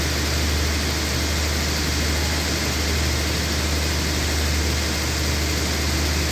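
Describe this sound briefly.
Diesel engines of a passenger train standing in the station, idling: a steady, unbroken low hum.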